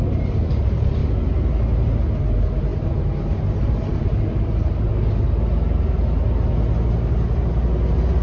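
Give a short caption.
Scania N270UD double-decker bus under way, heard from inside the saloon: the diesel engine and driveline give a steady low drone with faint tones that slowly drift in pitch.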